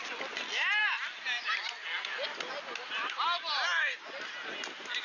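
A single sharp crack of a softball bat hitting the ball, the loudest sound, right at the start. Several drawn-out shouted calls from players follow.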